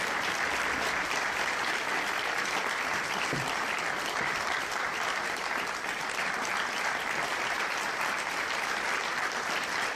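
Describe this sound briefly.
Concert audience applauding steadily.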